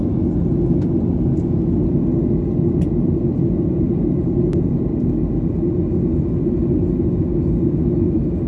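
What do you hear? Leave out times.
Steady, loud rumble of a Boeing 737-800's CFM56 turbofan engines and the airflow, heard from inside the passenger cabin on descent, with a faint steady high tone above it.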